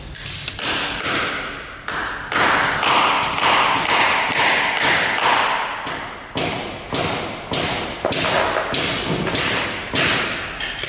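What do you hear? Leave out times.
Hammer nailing carpet gripper (tack strip) down onto a tiled floor.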